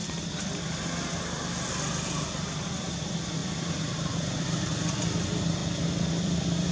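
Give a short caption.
A motor engine running with a steady low hum, growing gradually louder.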